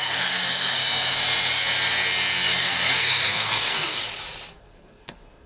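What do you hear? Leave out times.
Circular saw running and cutting wood.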